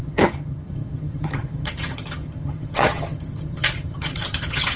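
Hands handling a cardboard trading card box and a sealed card pack, mostly quiet. Two sharp clicks of cardboard or wrapper, about half a second in and about three seconds in, with a few fainter ticks between.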